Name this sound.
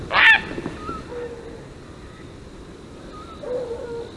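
heron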